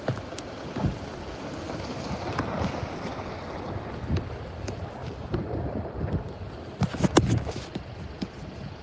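Small SUV driving over a gravel road, its tyres crunching the stones, under a steady rush of wind on the microphone. A few sharp clicks near the end.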